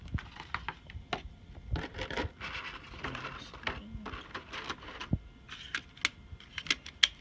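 Irregular clicks, taps and rustling of a clear plastic packaging tray and a die-cast model airliner being handled on a wooden desk.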